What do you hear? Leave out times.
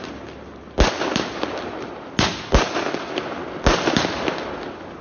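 Consumer aerial fireworks launching and bursting in quick succession: many sharp bangs, some in rapid clusters.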